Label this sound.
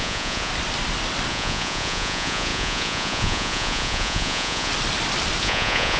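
waterfall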